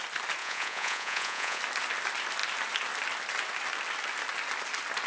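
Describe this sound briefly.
Audience applauding: the last low orchestral note dies away with a few scattered first claps.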